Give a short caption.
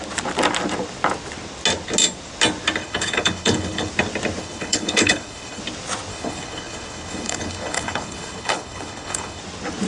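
Steel brackets, bolts and washers of a rake attachment clinking and knocking as they are handled and fitted together.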